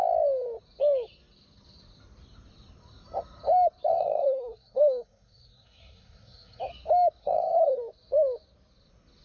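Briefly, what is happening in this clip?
Spotted dove cooing.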